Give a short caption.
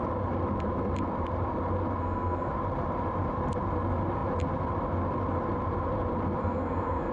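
Steady rush of wind and road noise on a bicycle-mounted camera while riding, with a constant hum underneath and a few faint clicks.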